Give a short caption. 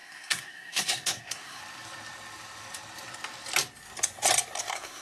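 Sony SLO-1400 Betamax deck's tape transport running with a steady mechanical whir, set off by several loud clicks and clunks from the mechanism.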